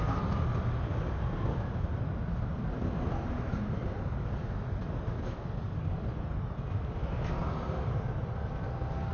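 Steady rumble of a vehicle under way: even road and engine noise, strongest in the low end, with no distinct events.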